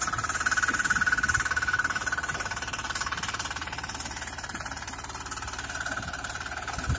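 Engine of a BHEEM walk-behind power weeder running steadily under load as it cuts a furrow through the soil, growing gradually fainter as the machine moves away. A few low thumps come about six and a half seconds in.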